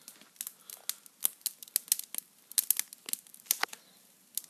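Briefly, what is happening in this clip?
Footsteps crunching on dry twigs, leaves and needles.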